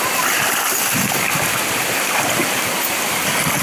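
Two dogs, a Staffordshire bull terrier and a Labrador, swimming and splashing through a shallow stream, the water sloshing steadily with a few soft splashes.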